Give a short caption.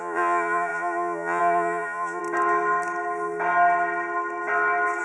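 Church bells of the French Church (Französische Kirche) in Bern ringing a peal: several bells strike over and over, their tones overlapping and ringing on without a break.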